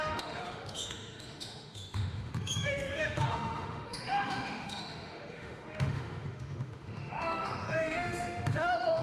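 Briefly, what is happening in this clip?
A basketball bouncing on a hardwood gym floor, repeated sharp impacts as it is dribbled, with players' voices calling out over it.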